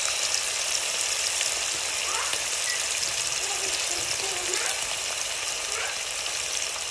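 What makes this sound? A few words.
frying chicken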